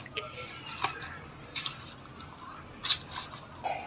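Plastic spoon mixing mutton pieces with yogurt, fenugreek leaves, spices and mustard oil in a plastic bowl: soft wet squishing with scattered light clicks. The sharpest click comes about three seconds in.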